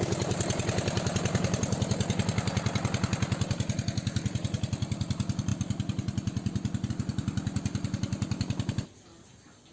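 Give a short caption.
Single-cylinder diesel engine of a two-wheel walk-behind power tiller running under load as it ploughs a flooded paddy field.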